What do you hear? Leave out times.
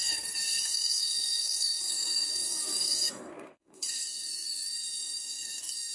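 Cordless angle grinder running with a steady high whine as its disc works old paint off a steel body panel.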